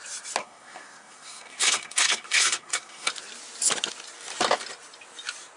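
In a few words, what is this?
cordless drill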